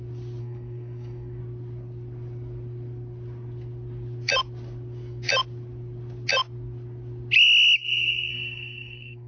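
Interval timer counting down: three short beeps a second apart, then one longer, higher beep that signals the start of the exercise interval.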